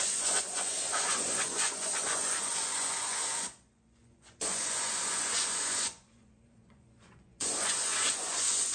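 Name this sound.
air blow gun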